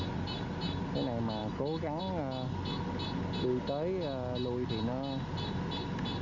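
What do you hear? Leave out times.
Kubota DC-93 combine harvester's diesel engine running hard as the tracked machine works in deep mud.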